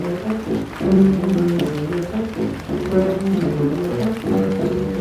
rain + rehearsal
rain on leaves, saxophone rehearsal.
recorded oct 16th, 2008.